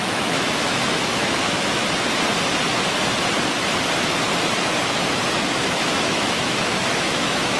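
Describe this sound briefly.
Waterfall: a steady, even rush of water cascading over rock, with no change in level.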